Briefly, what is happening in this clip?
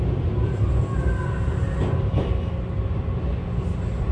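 Interior running noise of a Tobu 6050 series electric train: a steady low rumble from the wheels and track, with scattered clicks from rail joints.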